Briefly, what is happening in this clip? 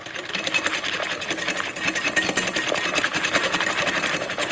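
Egg whites with a pinch of salt being beaten by hand in a glass bowl: a utensil strikes the glass in rapid, even clicks as it whips air into the whites.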